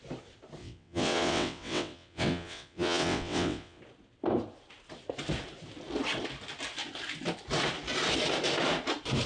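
Plastic wrapping on framed pictures crinkling and rustling as the frames are handled and moved. It comes in several loud bursts, with a sharp knock about four seconds in, and a steadier rustle after that which grows near the end.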